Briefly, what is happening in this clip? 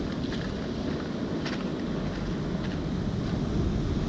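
Wind gusting on the microphone over a steady wash of surf, with scattered light clicks and rustles as a hooked sea bass and lure are handled.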